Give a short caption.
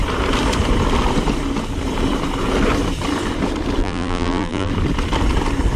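Wind rushing over an action-camera microphone as a full-suspension mountain bike rolls fast downhill on knobby tyres over sandy dirt singletrack, with steady rolling noise and scattered small rattles and clicks from the bike.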